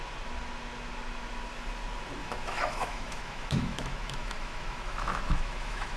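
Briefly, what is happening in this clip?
A steady low hum.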